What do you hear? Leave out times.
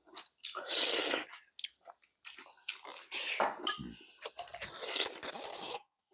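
Close-up eating sounds: irregular chewing and crunching of food, with short clicks of chopsticks and spoons against bowls and a few longer slurping or blowing noises.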